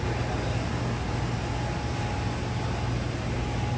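Steady low mechanical hum with an even hiss and a faint high tone over it, the constant room-machinery drone inside a sub shop, such as ventilation and refrigeration.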